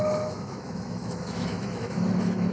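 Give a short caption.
Interior of a 2000 Volvo 7000A articulated bus on the move: a low running rumble throughout.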